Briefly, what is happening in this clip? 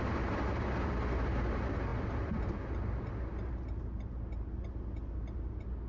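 Car driving on a rain-soaked road, heard from inside the cabin: a steady low rumble with the hiss of tyres on wet tarmac.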